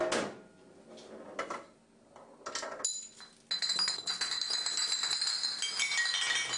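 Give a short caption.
Rows of glass beer bottles toppling like dominoes, clinking and clattering against each other and the floor. Two long runs of dense clatter.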